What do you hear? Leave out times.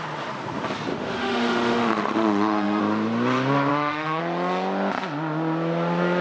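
A Mitsubishi Lancer Evolution VIII race car's turbocharged four-cylinder engine on a hillclimb run.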